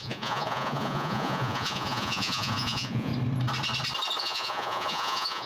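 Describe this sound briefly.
Electric hand drill running, its bit cutting through the aluminium stile of a sliding gate to bore the lock cylinder hole.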